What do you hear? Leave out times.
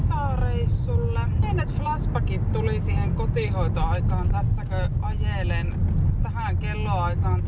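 A woman talking over the steady low rumble of road and engine noise inside a moving car's cabin.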